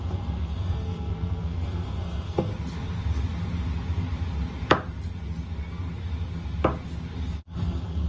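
Kitchen knife cutting slices off a datemaki roll, knocking on the wooden cutting board three times about two seconds apart, the middle knock the loudest, over a steady low hum.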